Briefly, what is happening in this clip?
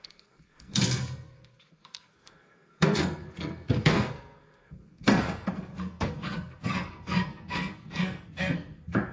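Steel tine assemblies and bushings of a tow-behind plug aerator clanking on the steel axle as they are worked along it by hand.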